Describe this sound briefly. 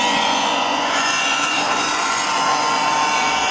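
Goped gas scooter's stroked CY47 two-stroke engine revving hard under throttle.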